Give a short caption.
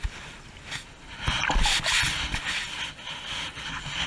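Shallow seawater splashing and sloshing as a collapsible mesh crab trap is handled and dropped into the water, with wind noise on the microphone. It comes in a few brief bursts.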